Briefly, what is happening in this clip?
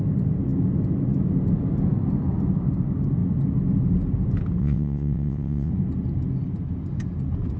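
Car engine and road noise heard from inside the cabin while driving, a steady low rumble.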